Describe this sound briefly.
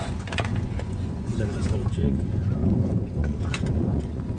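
A man talking indistinctly, buried under wind buffeting on the microphone, with frequent sharp gust pops and handling knocks.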